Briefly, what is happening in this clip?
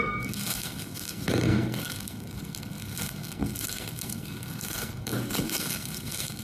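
Plastic cling wrap crinkling and rustling as hands fold it around a block of cookie dough and smooth it flat.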